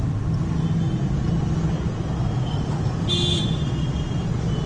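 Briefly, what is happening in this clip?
Steady low background rumble of traffic noise.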